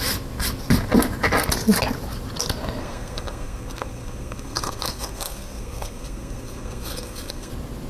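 Paper and small craft pieces being handled: crinkling and rustling in the first couple of seconds, a sharp click a little after, then a few more light clicks and taps.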